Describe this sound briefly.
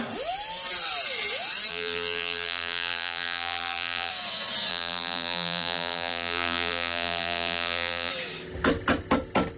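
Corded power saw cutting through a plywood van floor, running steadily under load.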